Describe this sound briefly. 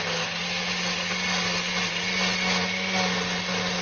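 Blender motor running steadily as it purées a thick jerk marinade of onion, herbs, garlic and ginger.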